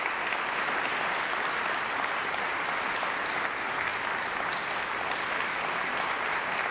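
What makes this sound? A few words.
applause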